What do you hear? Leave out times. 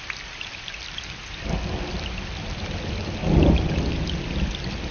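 Gentle rain falling steadily on a lake, a dense patter of drops.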